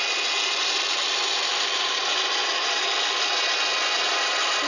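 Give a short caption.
RC truck's small electric motor and gearbox running steadily, driving the driveshafts and axles with the wheels spinning freely off the ground.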